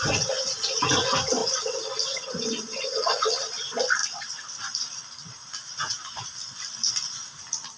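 Red onion and garlic frying in a little oil in a wok: a faint sizzle with small crackles, dying down over the last few seconds.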